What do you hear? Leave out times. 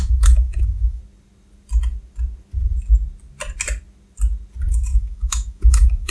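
Typing on a computer keyboard: several short runs of key clicks, separated by brief pauses.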